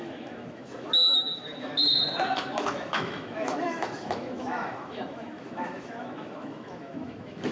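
Wrestling referee's whistle: two short, shrill blasts about a second and two seconds in, stopping the action, then another blast near the end as the wrestlers face off in neutral to restart. Voices from the gym carry underneath.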